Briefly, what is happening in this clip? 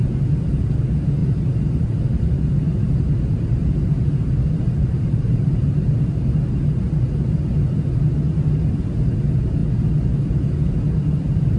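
Steady low cabin rumble inside an Airbus A380-800 in its climb just after takeoff: engine and airflow noise heard from a passenger seat.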